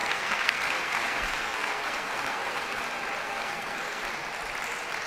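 Audience applauding steadily, slowly easing off toward the end.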